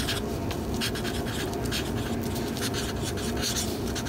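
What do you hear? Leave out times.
Marker pen writing on paper: faint, irregular scratchy strokes of the tip as a word is written out letter by letter.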